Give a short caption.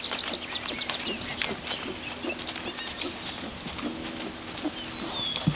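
A horse's hooves thud on the sand arena as it walks.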